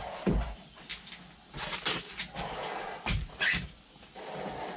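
Plastic mixing cups and a wooden stir stick being handled while mixing two-part pour-in flotation foam: a series of irregular knocks and short scrapes, the loudest a little past the middle.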